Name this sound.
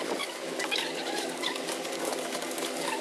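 branches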